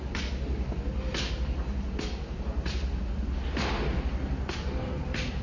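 Baby macaque biting and chewing a crunchy biscuit stick: sharp crunching snaps, seven of them at about one a second.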